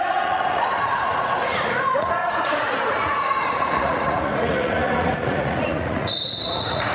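A basketball dribbled on a hardwood gym floor amid spectators' shouting voices. A referee's whistle blows once for nearly a second near the end, calling a foul that leads to free throws.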